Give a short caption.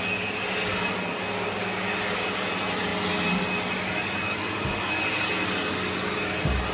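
Sebo X4 upright vacuum running steadily over carpet.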